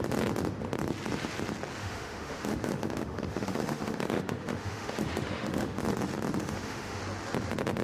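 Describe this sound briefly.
Aerial fireworks going off in quick succession.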